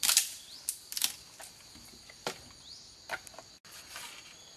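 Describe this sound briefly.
A blade chopping bamboo.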